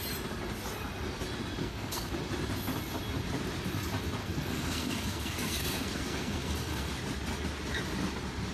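Union Pacific freight train cars rolling past at speed: a steady heavy rumble of steel wheels on the rails, with occasional sharp clacks.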